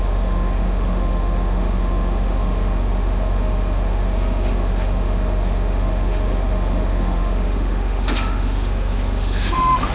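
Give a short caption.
Truck-mounted loader crane running.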